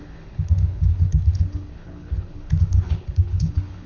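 Typing on a computer keyboard: two runs of keystrokes, one starting about half a second in and another just before three seconds, each a quick series of clicks over dull thumps.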